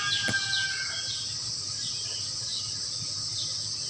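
Low background ambience: a steady high hiss with short, faint chirps, and a single sharp click about half a second in.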